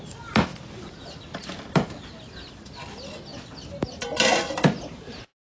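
Heavy knife chopping chicken on a wooden log block: a few sharp, separate strikes, the loudest about half a second in. Near the end comes a short clattering burst, then the sound cuts off suddenly.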